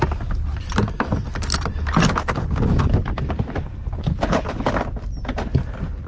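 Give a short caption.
Folding grapnel anchor and its chain clinking and knocking against each other and the bucket as they are handled, an irregular string of sharp metallic clicks over a steady low rumble.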